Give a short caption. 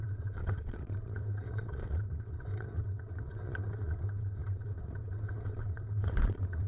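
Steady wind and road rumble picked up by a camera mounted on a moving bicycle, with sharp knocks now and then as bumps in the road jolt the mount.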